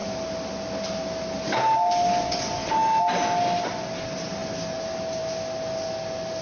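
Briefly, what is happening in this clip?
MTR M-Train coming to a stop with a brief high squeal of its brakes.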